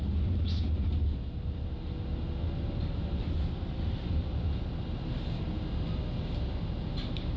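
Toronto streetcar running along the track: a steady low rumble of wheels on rail and motors, louder for the first second and a half and then easing. Brief high squeaks come about a second in and again near the end.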